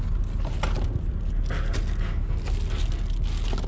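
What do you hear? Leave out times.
Plastic bags and packaging rustling and crinkling as a gloved hand rummages through trash in a metal dumpster, with scattered short clicks and knocks, over a steady low rumble.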